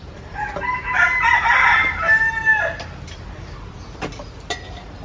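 A rooster crowing once, one pitched call of about two seconds starting just under half a second in. A couple of sharp clicks follow.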